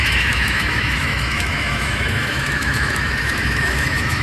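Model train double-stack well cars rolling past on the track: a steady, low rolling noise of the wheels on the rails.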